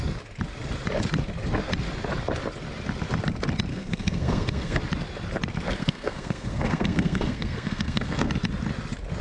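Electric mountain bike riding down a dry, rooty dirt singletrack: a continuous rumble of tyres on dirt, with frequent sharp knocks and rattles as the bike goes over roots and bumps.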